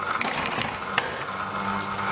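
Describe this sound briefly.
Small electric pump on a bottled-water jug whirring as it pumps water into a glass.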